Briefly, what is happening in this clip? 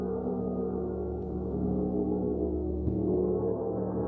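Gong played continuously.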